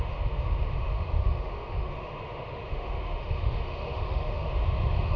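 Airbus A320's twin jet engines running with a steady whine over a low rumble as the airliner moves along the runway at the start of its takeoff, growing slightly louder near the end.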